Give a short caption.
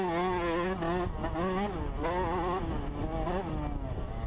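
Motocross dirt bike engine revving hard and shifting gears, its pitch repeatedly climbing and dropping, with wind buffeting the microphone.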